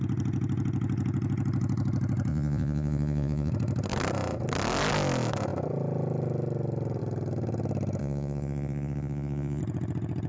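1985 Honda Shadow 500's V-twin running on straight pipes with no mufflers, idling with a loud, even beat. About four seconds in it is revved once, briefly, then drops back to idle.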